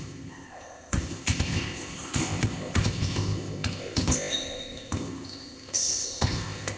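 Indoor volleyball rally: a series of sharp, irregular slaps of hands and forearms on the ball, with short high squeaks of trainers on the wooden court, echoing in a large hall.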